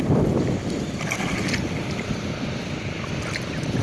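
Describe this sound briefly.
Lake water sloshing and splashing around a man wading waist-deep as he hauls in a cast net by hand.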